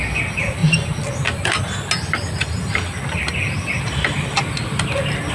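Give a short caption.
Small sharp clicks and taps as metal parts on a CRT television's circuit board are handled, scattered irregularly, over a steady low hum. Birds chirp faintly in the background.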